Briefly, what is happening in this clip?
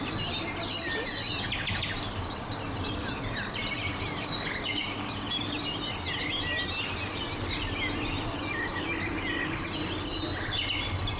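Small birds chirping repeatedly over a steady low hum.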